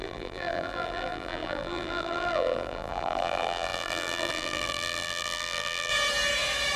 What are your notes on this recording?
Protest against U.S. beef, Rode NT4+Zoom H4n